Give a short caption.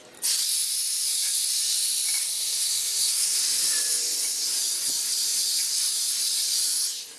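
Compressed-air blow gun blasting dirt off a small tractor engine.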